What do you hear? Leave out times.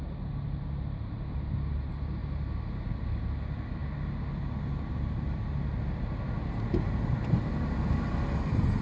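Class 158 diesel multiple unit approaching and passing close by.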